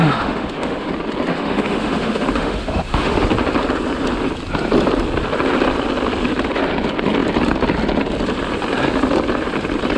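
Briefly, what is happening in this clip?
Mountain bike riding down a rough trail: a steady rushing of tyres and air, broken by frequent clattering knocks and rattles from the bike over the ground.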